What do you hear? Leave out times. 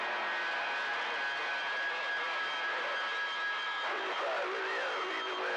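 CB radio receiver on channel 28 (27.285 MHz) picking up long-distance skip: distant voices, garbled and unintelligible in a steady hiss of static, with steady whistling tones that come and go over them.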